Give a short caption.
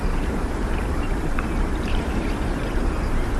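Steady low outdoor rumble, with a few faint short high chirps scattered through it.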